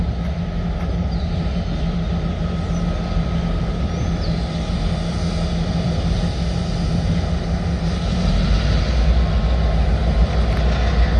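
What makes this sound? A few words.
diesel locomotive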